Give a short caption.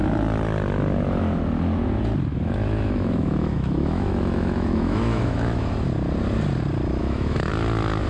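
Several motocross bikes' engines revving up and down at once, their pitches rising and falling and crossing over one another, over a steady low rumble.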